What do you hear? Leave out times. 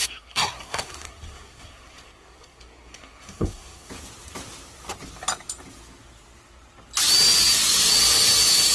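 DeWalt cordless drill with a 3/16-inch bit drilling pilot holes through a security screen door's frame, with a steady high whine.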